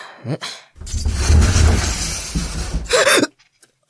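Short breaths, then a sliding closet door rumbling open for about two seconds, ending in a man's sharp gasp.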